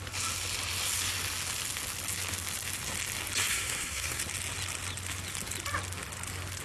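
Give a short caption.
Egg-and-bread omelette frying in oil in a pan.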